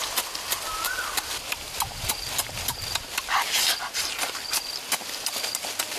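Close-up mouth sounds of someone eating grilled chicken wing with his hands: wet lip-smacking and chewing clicks, irregular, several a second.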